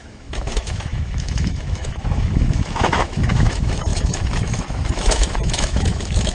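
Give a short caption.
Rockrider 540s ST mountain bike riding fast down a dirt forest trail: a steady rumble of tyres and wind on the camera, with the bike rattling and clattering over bumps.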